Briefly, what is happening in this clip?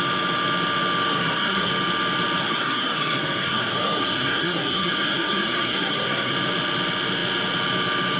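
Home-built CNC lathe spindle running at a steady speed with a high, even whine, while an end mill held in the chuck cuts a slot in an aluminium tool-holder block.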